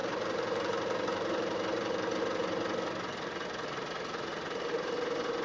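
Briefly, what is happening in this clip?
Diesel engine of a Caterpillar 426 backhoe running under load while it moves and sets a roughly 3,700-pound concrete block hung from its front loader bucket. A whining tone comes and goes several times over the steady engine note.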